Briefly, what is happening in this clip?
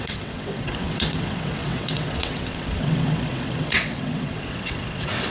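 Lego Technic pieces snapping together.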